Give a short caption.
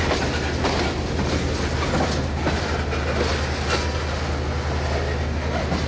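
Freight train of ballast conveyor cars rolling past, its wheels clacking over rail joints in an irregular run of clicks and knocks over a steady low drone.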